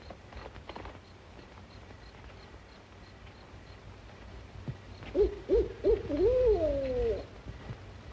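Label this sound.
owl hoot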